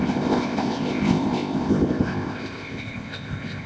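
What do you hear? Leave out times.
A PKP Intercity electric locomotive running light passes close by, its wheels rumbling and clattering over the rail joints.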